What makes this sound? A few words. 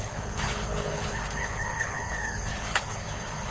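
rooster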